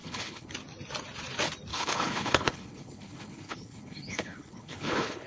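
Dry coconut-palm leaf strips rustling and crackling in a run of small clicks as hands wrap and tie them around the coconut flower spadix, with a louder rustle just past the midpoint and another near the end.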